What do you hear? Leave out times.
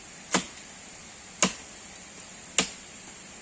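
Blade chopping branches in a tree.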